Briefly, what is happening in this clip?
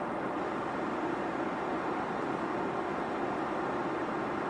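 Steady rushing noise of an airliner cabin in flight.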